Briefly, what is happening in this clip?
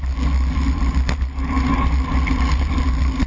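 Steady low rumble of wind and tyre-on-wet-road vibration, muffled through a bike-mounted GoPro's sealed waterproof housing while a road bike rides at race speed.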